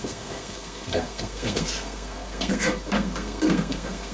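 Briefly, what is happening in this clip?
Scattered clicks, taps and rustles of hands handling parts during assembly work.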